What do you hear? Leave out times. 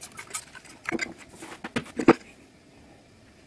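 Printed board pieces of a model-house puzzle kit being handled, slotted together and set down on a table: scattered light clicks, taps and paper rustles.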